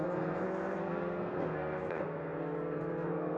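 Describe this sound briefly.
Volkswagen Golf 7 R's turbocharged 2.0-litre four-cylinder with a REMUS exhaust launching hard and accelerating away through the gears. Its pitch climbs through each gear and drops sharply at each upshift, several times, with a short crack at some of the shifts.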